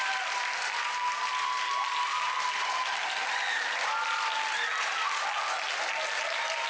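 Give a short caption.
Audience clapping steadily, with a few voices carrying over the applause.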